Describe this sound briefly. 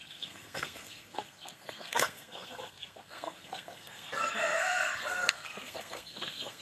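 A flock of hens and roosters clucking and calling, with a rooster crowing now and then. Many short sharp clicks are mixed in.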